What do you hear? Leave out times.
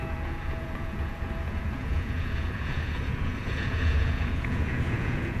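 Steady wind noise buffeting the microphone of a camera on a moving bicycle, a low rumble that swells and eases with the airflow.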